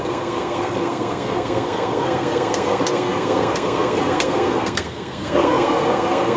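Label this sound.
wok frying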